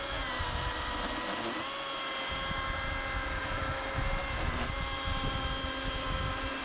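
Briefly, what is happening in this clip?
Milwaukee M18 Fuel cordless chainsaw, its brushless electric motor running steadily with a high whine as the chain cuts through a large log.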